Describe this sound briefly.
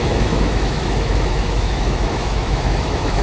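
A long JR container freight train running through the station without stopping.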